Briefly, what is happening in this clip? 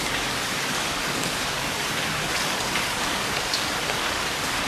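Heavy rain pouring onto paving stones: a steady, dense hiss with scattered sharper drop ticks.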